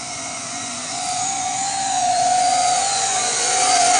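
1031 skull quadcopter's motors and propellers whining steadily as it flies, the pitch wavering slightly. The whine rises and gets much louder near the end as the drone comes in close.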